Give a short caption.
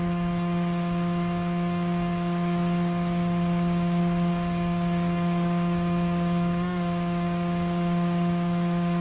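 Small propeller aircraft's motor droning steadily in flight.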